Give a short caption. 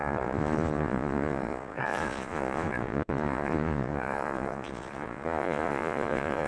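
Wind buffeting a helmet-mounted camera's microphone while skiing downhill, mixed with the hiss of skis through snow.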